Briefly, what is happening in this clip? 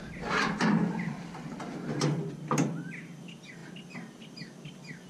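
A songbird chirping repeatedly in short, quick falling notes.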